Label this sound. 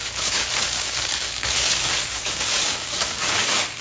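plastic bag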